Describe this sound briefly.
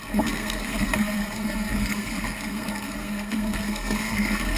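Water rushing and splashing along the hull of a small Sabot sailing dinghy driving through choppy waves, a steady uneven wash with wind rumbling on the microphone.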